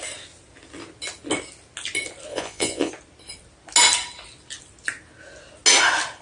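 Forks clinking and scraping on plates while noodles are eaten: small scattered clicks throughout, with two sharp, loud clinks about three and a half and five and a half seconds in.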